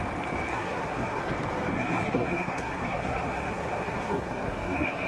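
A boat's engine running steadily, with wind buffeting the microphone and a thin high whine over it that rises slightly in pitch near the end.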